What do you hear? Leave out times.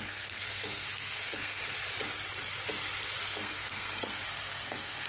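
TECO electric motor running a flat belt drive.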